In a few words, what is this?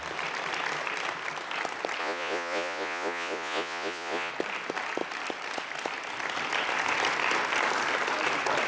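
applause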